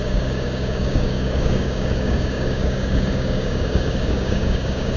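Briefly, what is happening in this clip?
A 2015 Can-Am Spyder RT three-wheeled motorcycle's three-cylinder engine runs with a steady low hum at cruising speed. Wind noise on the helmet-mounted microphone sits over it throughout.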